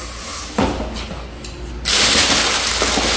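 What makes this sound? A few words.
bubble wrap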